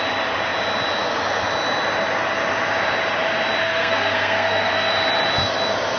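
Bee vacuum running steadily, its corrugated hose sucking bees off the comb: an even rush of air with a thin high whine.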